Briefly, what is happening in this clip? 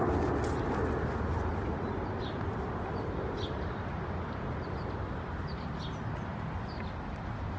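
Outdoor park ambience.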